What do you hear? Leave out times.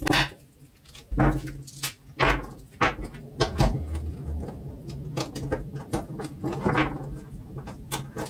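Plastic clicks and knocks of a cordless soldering iron's housing and small parts being handled and fitted back together on a wooden table.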